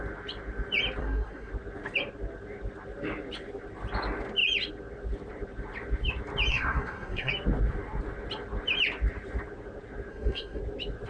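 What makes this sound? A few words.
house finch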